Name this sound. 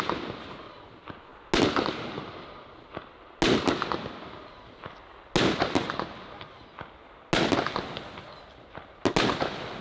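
firework cake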